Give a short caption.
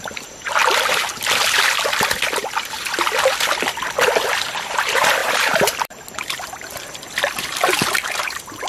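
Shallow muddy water splashing and sloshing in irregular bursts as hands grope through it and legs wade in it.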